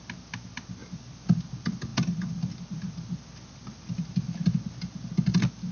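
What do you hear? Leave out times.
Typing on a computer keyboard in short bursts with pauses, faint and dull, picked up by a microphone that has been set down.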